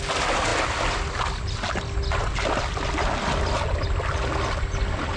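Cast net landing on pond water: a spattering splash as the spread net and its edge weights strike the surface, about half a second in, trailing off into water sloshing over the next few seconds.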